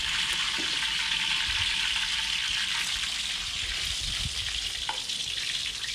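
Hot oil sizzling steadily in a steel wok with fenugreek seed mix and curry leaves frying, the sizzle easing slightly toward the end. A few soft knocks come from a wooden spatula as sliced onions and tomato are scraped into the oil.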